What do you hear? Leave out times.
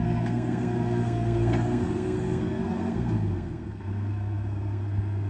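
Case 580 backhoe loader's diesel engine working under load, its speed rising and falling again and again as the machine pushes earth and rock.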